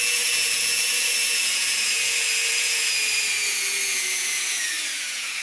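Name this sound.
electric motor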